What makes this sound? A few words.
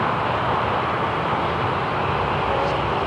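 jet engine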